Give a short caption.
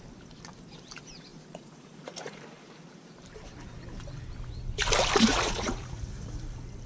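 Wind rumbling on the microphone, with several bursts of rushing noise.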